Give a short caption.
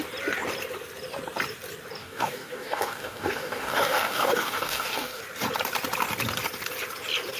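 A German shorthaired pointer puppy and a greyhound splashing and sloshing about in shallow muddy water, in scattered short splashes.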